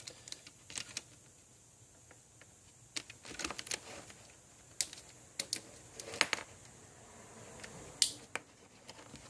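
Multimeters and their connections being handled and swapped by hand: scattered light clicks and small clatters at irregular intervals.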